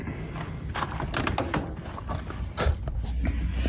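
Handling noises: a scattered run of light clicks and knocks, with a low steady hum coming in near the end.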